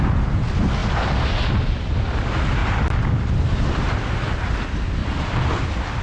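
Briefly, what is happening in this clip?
Wind buffeting the microphone of a skier moving downhill.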